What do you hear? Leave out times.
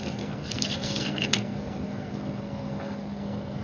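Light clicks and rustles of clear plastic nail-tip swatch sticks being picked up and set down one by one by a gloved hand, in two short clusters, over a faint steady low hum.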